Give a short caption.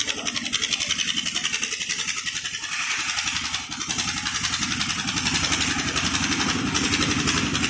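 Engine of a portable concrete mixer running steadily while the drum turns and the loading skip is worked.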